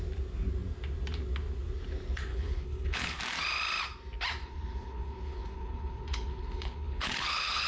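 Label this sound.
cordless drill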